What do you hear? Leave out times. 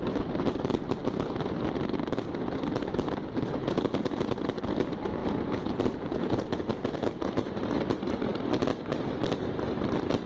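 Fireworks display: a continuous barrage of sharp cracks and pops over a steady rumble of many bursts.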